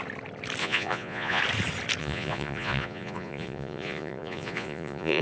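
Sea water lapping against a small wooden outrigger canoe, with scattered clicks and rustles of a freshly caught fish being unhooked by hand. A short voice sound comes near the end.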